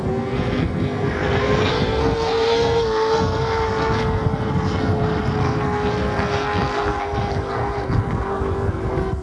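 Racing powerboat engine running hard at high revs, a steady high note that climbs a little early on and then slowly sinks in pitch.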